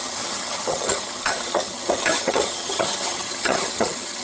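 BBQ-sauced chicken, onions and bacon sizzling on a steel flattop griddle, while two metal spatulas scrape and clack against the griddle plate several times as the chicken is split into two portions.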